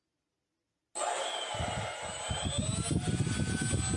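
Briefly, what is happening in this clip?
Electric ducted fan jet unit, rated for a 4S battery but running on 3S, started by hand.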